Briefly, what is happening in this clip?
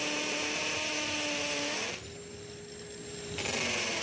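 Bauer cordless drill boring anchor holes into a concrete floor through a steel base plate. The motor whine sags in pitch as the bit loads up, and the drill stops and restarts several times.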